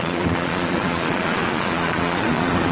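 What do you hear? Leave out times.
Steady outdoor background noise with wind on the microphone, and a few faint, brief high sounds in the distance.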